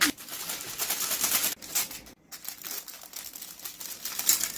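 Plastic packaging crinkling and rustling, with irregular clicks and rattles of plastic toy parts being handled while a toy car track set is unpacked.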